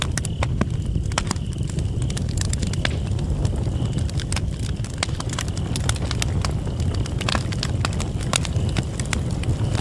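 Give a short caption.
Bonfire crackling: irregular sharp pops and snaps, a few louder than the rest, over a steady low rumble.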